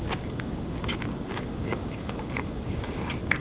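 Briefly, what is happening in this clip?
Close-miked chewing and biting of curry rice and kimchi.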